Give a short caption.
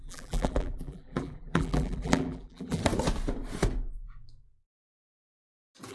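Sealed cardboard shipping case being opened by hand.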